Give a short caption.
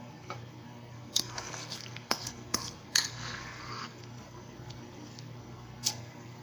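A spoon clinking and scraping against a bowl while scooping mashed potato filling into a potato skin: scattered light clicks, about ten over the stretch.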